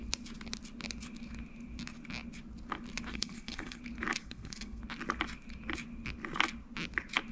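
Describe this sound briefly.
Fingers wrapping thread on a small jig hook and handling crinkly tying materials close to the microphone.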